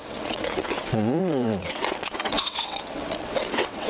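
Close-miked chewing of a fried fish fillet, with crackly crunches and mouth clicks throughout. About a second in comes a short hummed 'mmm', rising then falling in pitch.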